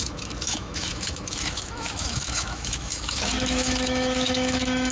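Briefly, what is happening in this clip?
Microfiber towel wiping over a glossy carbon-fibre console trim, a series of quick swishing rubbing strokes.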